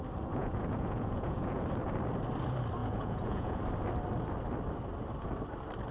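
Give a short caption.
Quad bike engine running steadily as it travels a rough dirt track, mixed with wind rumbling on the microphone.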